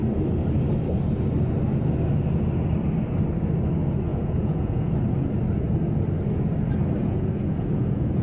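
Steady road and engine noise heard from inside a vehicle travelling at highway speed.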